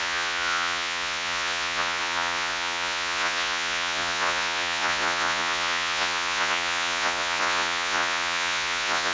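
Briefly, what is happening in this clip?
Strings of firecrackers going off in a dense, continuous crackle like rain on a surface.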